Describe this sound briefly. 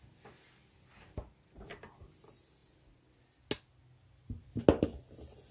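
Kitchen clatter: dishes and utensils being handled, with irregular knocks and clinks and a few short scraping or rustling stretches.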